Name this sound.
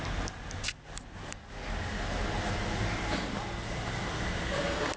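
traffic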